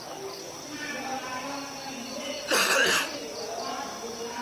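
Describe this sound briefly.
Crickets chirping steadily under faint murmuring voices.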